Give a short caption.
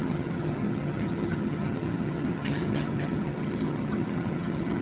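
A steel ladle stirring thick gravy in an iron kadai and clinking against the pan and a plate, with scattered sharp clicks. Under it runs a steady low kitchen drone.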